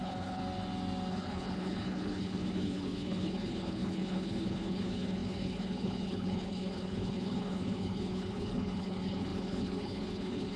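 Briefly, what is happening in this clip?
Sany STC800 truck crane's diesel engine running steadily, heard from inside the operator's cab while the crane hoists a load.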